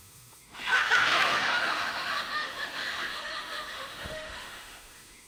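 Canned laughter: a burst of snickering laughter that starts suddenly about half a second in, is loudest at first, and fades away over the next four seconds.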